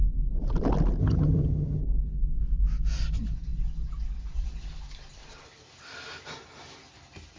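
Muffled underwater sound of bathwater: a deep, heavy rumble with a louder swell about a second in. Near three seconds in it changes abruptly to an airy hiss, and the low rumble stops about five and a half seconds in, leaving only faint hiss.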